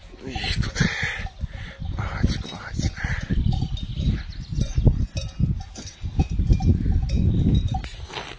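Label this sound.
cow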